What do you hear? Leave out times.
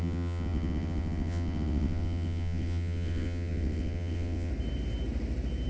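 Asphalt paver and asphalt truck diesel engines running with a steady low drone.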